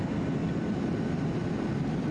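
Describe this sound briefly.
Boeing 737 jet engines at takeoff thrust, heard from inside the cabin during the takeoff roll: a steady, loud noise with a faint high whine.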